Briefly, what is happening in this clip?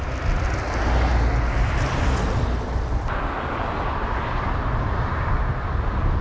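Wind rumbling on the microphone of a cyclist's camera while riding at speed, with a steady hiss of movement.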